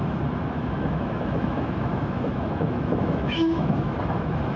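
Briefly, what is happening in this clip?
Seibu Railway electric commuter train running at speed, heard from just behind the driver's cab: steady wheel and motor noise with the clack of rail joints.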